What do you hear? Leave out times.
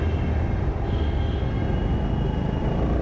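A scooter riding through city traffic: a steady low rumble of the ride, with car horns honking now and then.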